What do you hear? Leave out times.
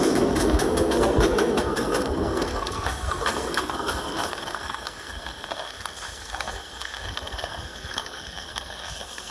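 Live-steam model locomotive and its train of coaches running along garden track, with many wheel clicks and a rattle.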